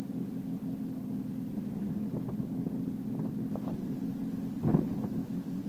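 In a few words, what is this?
engine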